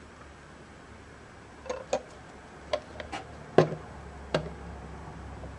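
Hollow gold-plastic lucky-cat figurine handled and set down on a wooden table: a few light, uneven plastic clicks and knocks, the loudest just before four seconds in.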